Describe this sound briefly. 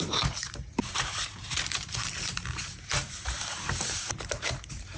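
Paper being handled up close: sheets and journal pages rustling and crinkling as they are lifted, flipped and smoothed, with irregular sharp taps and clicks throughout.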